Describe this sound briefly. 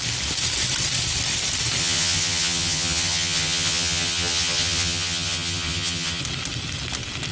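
Steak sizzling on a grill grate over a wood fire.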